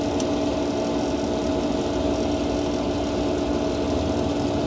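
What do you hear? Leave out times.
Hayward H400FD pool heater's combustion-air blower (inducer motor) running with a steady, even hum ahead of ignition, after the heater has been called on for heat.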